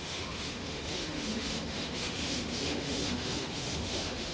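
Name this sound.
chalkboard eraser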